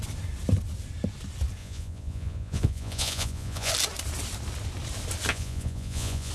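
Rubber boots knocking on the floor a few times as they are pulled on, then a jacket rustling and being zipped up, all over a steady low rumble of storm wind.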